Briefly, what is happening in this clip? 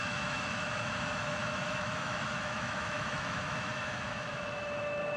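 The GE CF34 turbofan engines of an Embraer 170 airliner running.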